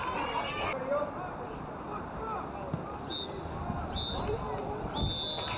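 Referee's whistle blowing for full time: two short blasts, then a longer third blast near the end. Faint shouting voices carry across the pitch underneath.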